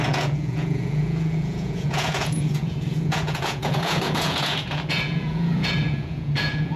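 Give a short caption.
Metal clinks and knocks of engine parts and hand tools being handled during engine assembly, over a steady low mechanical hum.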